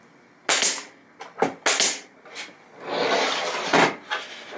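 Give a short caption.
Pneumatic brad nailer firing brads into the sides of a wooden jig: a long run of sharp, separate cracks.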